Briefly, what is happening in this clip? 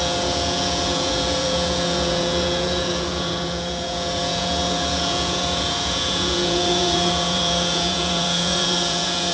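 Mack vacuum tanker truck running its engine and vacuum pump, a loud steady drone with a constant hum, pulling water up a suction hose from an underground oil/grit separator.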